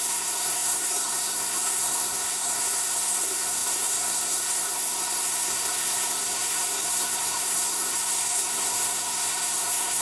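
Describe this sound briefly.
Vintage Karger manual lathe running at about 1000 RPM during a boring cut, its drive giving a steady chord of whining tones. Over it, compressed air hisses continuously as it is blown into the spindle bore to clear chips.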